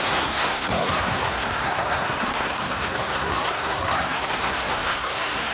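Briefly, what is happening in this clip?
Water rushing and splashing in a small concrete pool as a pygmy hippo wades and churns it, a steady rush with scattered splashes.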